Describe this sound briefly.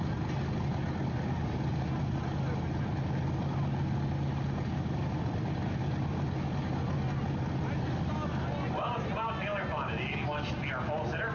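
Steady low drone of dirt-track race car engines running.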